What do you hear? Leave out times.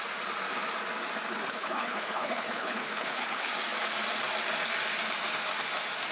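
Graham Farish N gauge model trains, a Class 37 diesel with tank wagons and a Class 350 EMU, running on the track.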